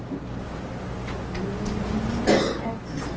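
Classroom room tone: a steady low hum with a few faint small clicks, and one short cough-like sound from a person in the room near the end.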